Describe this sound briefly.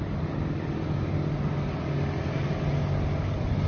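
Steady low hum of road traffic from the town below.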